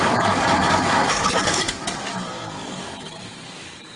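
The compressor's four-cylinder gasoline engine cranking on its electric starter during a start attempt, with a hand held over the carburettor as a makeshift choke. The sound is loud for about two seconds, then a click, then it dies away.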